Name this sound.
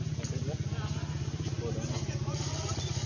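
engine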